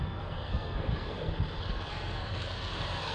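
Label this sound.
RC car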